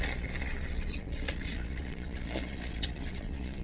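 A few light clicks and scrapes from handling a lidded paper fountain-drink cup and straw, over a steady low hum.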